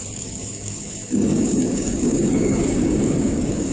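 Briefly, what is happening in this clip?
MIG welding arc on steel crackling and sizzling in uneven surges, over a steady high-pitched whine.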